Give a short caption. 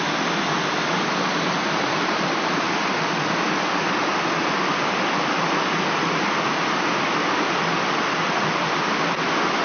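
Mountain stream and waterfall rushing steadily: an even, unbroken sound of running and falling water.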